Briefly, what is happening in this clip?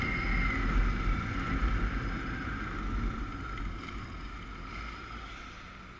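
Motorcycle riding with heavy wind noise on the microphone, growing quieter as it slows to a stop and idles.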